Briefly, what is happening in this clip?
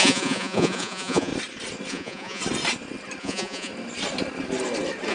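Scattered knocks and clicks from hand work on a stainless steel stair railing, over steady outdoor background noise.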